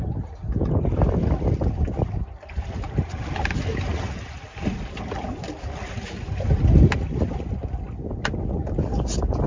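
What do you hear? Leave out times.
Wind buffeting the microphone in uneven gusts over the wash of the sea around a small open boat, with a faint steady hum in the background.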